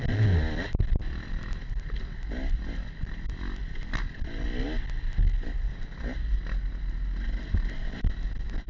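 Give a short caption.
Dirt bike engine being ridden along a rough trail.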